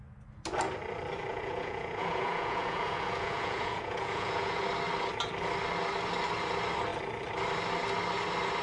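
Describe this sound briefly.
Dunlap 103 drill press running under its electric motor and belt-and-pulley drive.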